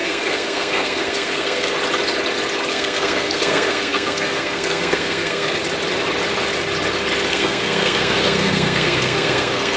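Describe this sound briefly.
Aquarium filter and aeration running: a steady trickle and splash of water with a constant hum.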